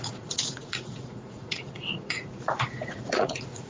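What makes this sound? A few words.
pencil on paper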